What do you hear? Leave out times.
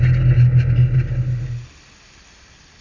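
An off-road vehicle's engine running steadily while driving.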